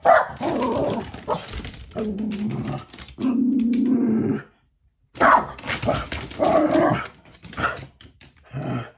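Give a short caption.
A pet dog barking repeatedly at a tanuki outside the window: about twenty short, sharp barks, loosely spaced.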